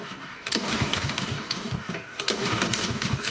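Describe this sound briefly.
Honda GCV160 lawnmower engine being cranked with the pull-cord in two pulls.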